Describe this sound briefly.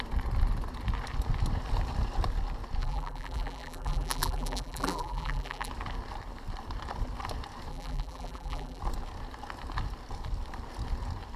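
Mountain bike riding over a dry dirt and stone trail: the tyres roll over the ground and the bike rattles with scattered clicks over bumps.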